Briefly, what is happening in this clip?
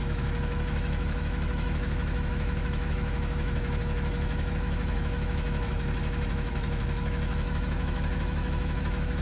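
Peterbilt front-loader garbage truck's engine idling steadily, with a constant whine on top.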